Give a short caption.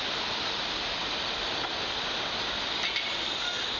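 Wuppertal Schwebebahn suspended train running on its overhead steel rail: a steady, loud rumble of the wheels on the girder track, with a thin high-pitched whine held above it.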